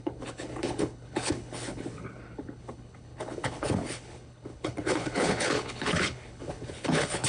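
A small cardboard box being cut open and handled: scattered scratches and taps, then a denser run of rasping scrapes over the last few seconds, with one sharp loud snap a little after the seven-second mark.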